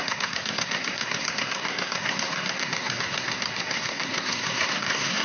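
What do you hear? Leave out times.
Vintage John Deere two-cylinder tractor engine running under load as it drags a weight-transfer pulling sled, with a steady rapid exhaust beat.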